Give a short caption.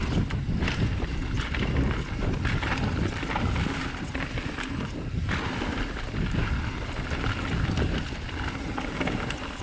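Wind buffeting the microphone over a mountain bike rolling fast along a dirt and rock trail, the tyres crunching on the ground, with scattered clicks and knocks from the bike over rough ground.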